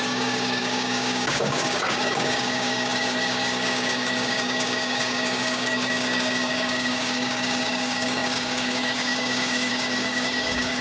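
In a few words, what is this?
pottery machine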